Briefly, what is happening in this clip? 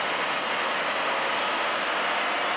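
Bus under way.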